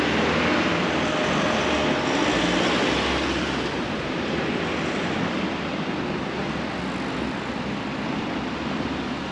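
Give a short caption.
Street traffic on the road alongside, a steady rush of passing vehicles.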